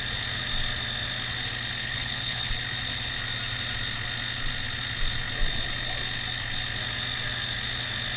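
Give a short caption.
Benchtop CNC milling machine taking a roughing pass in aluminium with an end mill: a steady high whine from the spindle and motors over a low hum.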